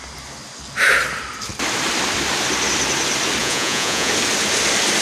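Steady rush of a stream running high with water, starting abruptly nearly two seconds in. A brief, louder sound comes just before it, about a second in.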